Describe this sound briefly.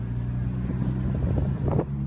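Car engine running steadily, heard from inside the moving car.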